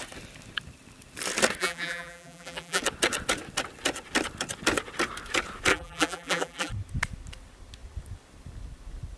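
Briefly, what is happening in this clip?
Roasted spices and garlic being pounded by hand in a mortar.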